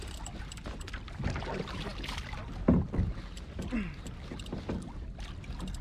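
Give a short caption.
Sea water sloshing and slapping against a fishing kayak's hull, with scattered knocks and rattles from rod and gear handling.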